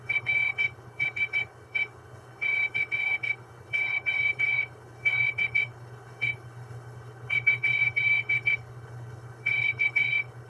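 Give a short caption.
Morse code sidetone from an Arduino capacitive iambic touch keyer.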